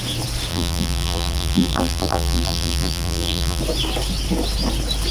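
A brooder full of ducklings peeping, many small high chirps overlapping throughout, over a low steady hum. Two or three short knocks come about one and a half seconds in.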